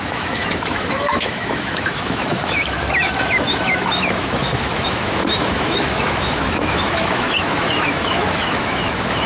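Ducklings peeping: many short, high chirps repeated over and over, with a few sharp knocks and small splashes in the water bowl, the loudest about a second in.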